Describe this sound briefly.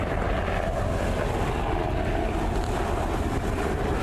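A boat's motor running steadily under way, with wind buffeting the microphone.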